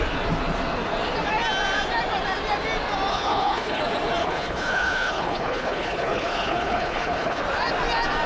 Dr. Lavista, Doctores, Cuauhtémoc, Ciudad de México, CDMX, Mexiko - Lucha Libre Arena Mexico
In Mexico City there are two official arenas where you can watch Lucha Libre. One is the huge Arena de México and the other is the Arena Coliseo.